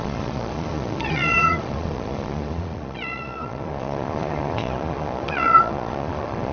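A silver tabby cat meowing three times, short calls about two seconds apart, the last one the loudest.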